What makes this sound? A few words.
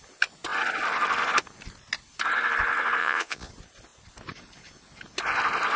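lathe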